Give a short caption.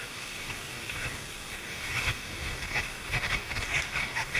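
Wind rumbling on the microphone of a moving bicycle, with several bursts of rapid ticking from the bicycle.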